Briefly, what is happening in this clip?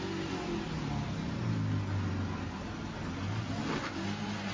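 Car engine running, its pitch rising and falling as it speeds up and slows down.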